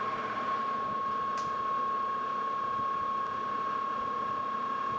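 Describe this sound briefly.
Lodge & Shipley lathe turning a cast iron pulley while a boring bar cuts the inside of the hub, running as a steady high-pitched whine.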